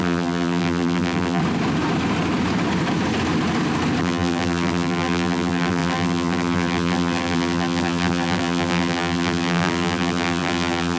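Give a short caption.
Tracked rice combine harvesters running steadily as they harvest in a wet paddy field: a loud, even engine drone that does not let up.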